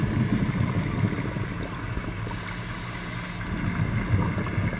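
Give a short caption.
Scuba diver breathing on a regulator, heard underwater.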